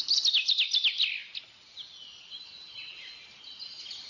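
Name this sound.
bird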